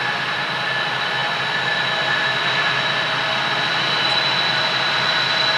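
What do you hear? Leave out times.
Approaching Norfolk Southern diesel freight locomotive: a steady mechanical rush with a few held whining tones, growing gradually louder as the train nears.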